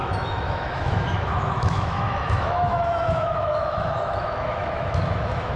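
Sneakers squeaking on a gym floor during an indoor volleyball rally, with long gliding squeaks in the middle and a few sharp ball hits about one and a half to two seconds in.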